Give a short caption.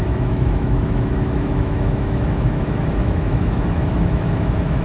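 A remapped Volkswagen Golf 7 GTD's 2.0 TDI four-cylinder diesel accelerating hard at full throttle from standstill, heard from inside the cabin. The engine note rises through each gear and drops at each quick upshift of the automatic gearbox in sport mode.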